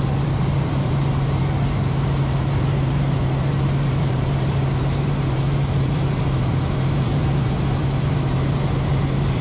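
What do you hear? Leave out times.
Robinson R44 helicopter in flight, heard from inside the cabin: a steady, loud drone of rotors and engine with a strong low hum that holds constant throughout.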